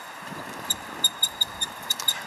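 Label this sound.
computer mouse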